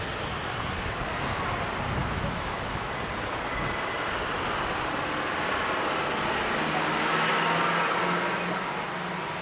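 Street traffic: a vehicle passing, its tyre and engine noise swelling to a peak about two-thirds of the way through, then fading.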